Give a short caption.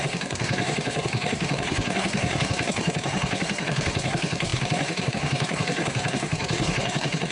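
Small engine-driven water pump running steadily with a fast, even pulse, pumping water out of a pond.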